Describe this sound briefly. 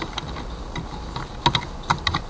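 Computer keyboard being typed on in quick runs of key clicks with short pauses between.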